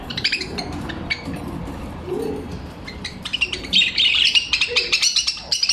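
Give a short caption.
Caged budgerigars chirping and chattering in fast, high runs.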